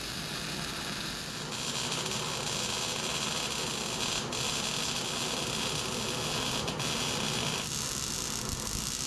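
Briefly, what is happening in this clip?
Harbor Freight Vulcan wire-feed welder arc sizzling steadily as beads are laid on steel square tubing. The sound changes in character a few times as the welding moves from pass to pass.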